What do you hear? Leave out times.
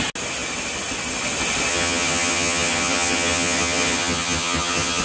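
Diesel engine of a band sawmill running steadily with a fast, even beat, while the band saw blade hisses through a log. The sound shifts abruptly a few times.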